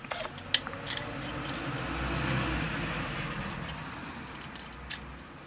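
A truck passing by: its rumble swells to a peak about halfway through, then fades away. A few sharp clicks of plastic toy joints being moved come near the start and again about five seconds in.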